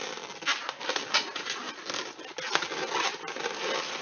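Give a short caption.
260Q latex modelling balloon rubbing and squeaking in the hands as it is twisted and folded into shape.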